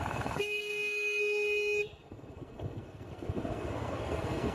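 Motorbike horn honking once, a steady tone held for about a second and a half before it cuts off. Around it, the running noise of a motorbike riding slowly on a rough street dips after the honk and then builds back.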